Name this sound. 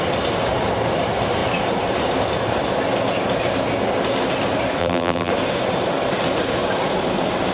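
freight train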